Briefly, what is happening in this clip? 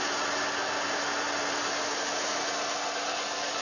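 Heat gun blowing hot air steadily onto a phone's back cover to soften the adhesive tape holding it: an even rush of air with a steady low hum.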